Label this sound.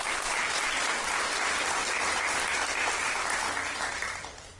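audience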